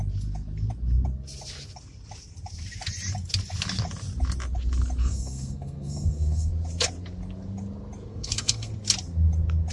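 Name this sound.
car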